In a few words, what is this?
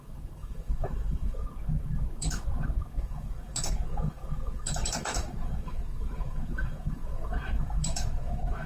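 clicks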